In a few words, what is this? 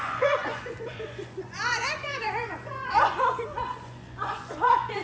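laughter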